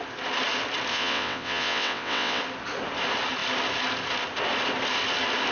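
Torrential thunderstorm rain driven by strong gusting wind, a dense hiss that swells and eases in irregular surges.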